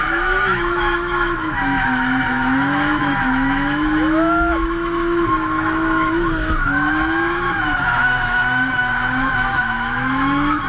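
Drift car's engine held at high revs, heard from inside the cabin, its pitch rising and dipping with the throttle through the slide while the tyres squeal. Near the end the engine note falls away and the level drops.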